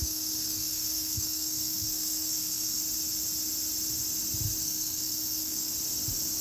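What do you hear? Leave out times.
Cicadas singing in the tree canopy: a steady, high-pitched shrill chorus without pause.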